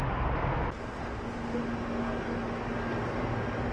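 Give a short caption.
Street traffic noise with a low rumble.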